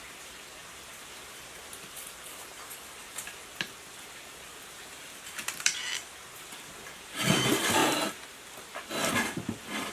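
Hands working an electric water-pump motor's metal stator casing on a wooden bench. First come a few light clicks and scrapes as the old copper windings are pried at. Then there are two louder bursts of scraping and rustling as the casing is shifted and turned upright.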